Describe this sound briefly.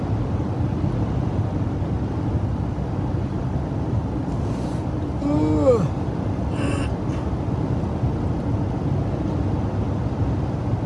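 Steady road and engine rumble heard from inside a moving car's cabin.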